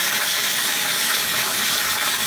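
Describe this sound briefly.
Plasma cutter torch cutting through galvanized steel spiral duct, a loud steady hiss.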